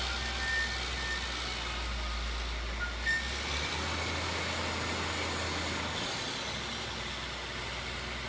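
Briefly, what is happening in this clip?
Roll-off truck's diesel engine running at raised revs to drive the hydraulic hoist while a 20-yard roll-off dumpster is lowered off the truck and set down.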